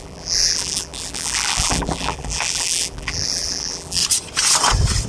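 Sheets of paper rustling and rubbing against one another in several irregular bursts as a stack of drawings is handled and leafed through.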